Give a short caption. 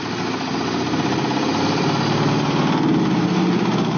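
Large trailer-mounted wood chipper running hard with a steady engine note.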